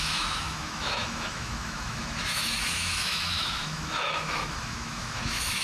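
Hard, forceful breathing of a man doing pull-ups: a sharp exhale about every one and a half seconds, one with each rep. A steady low rumble runs underneath.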